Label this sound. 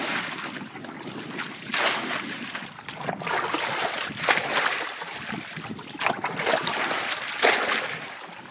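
water splashing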